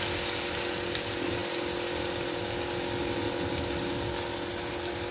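Chicken pieces in a yogurt marinade sizzling steadily in oil and tomato masala in a frying pan.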